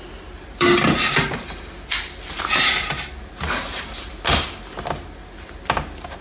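A few knocks and thuds of kitchen handling: dough lifted out of a plastic mixing bowl and pressed onto a plastic cutting board. The loudest knock comes about half a second in and another about four seconds in, with a short rustle between them.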